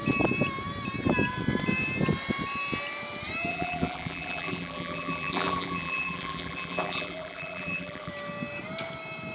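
2004 SkyJack SJ3220 electric scissor lift driving: the drive motor whines steadily, its pitch shifting a little as it changes speed, while the motion alarm beeps about twice a second. The chassis and platform rattle and knock over the first few seconds, and there is a sharp clack about five and a half seconds in.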